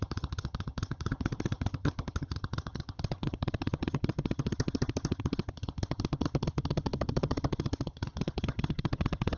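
Thin plastic sheet tapped rapidly with the fingertips: a fast, dense run of light taps, about ten a second, getting a little louder about halfway through.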